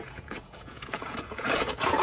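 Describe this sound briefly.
Handling noise from plastic toy packaging: irregular clicks and crinkling as a clear plastic blister tray is handled and pulled free.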